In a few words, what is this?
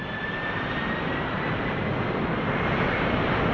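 jet engine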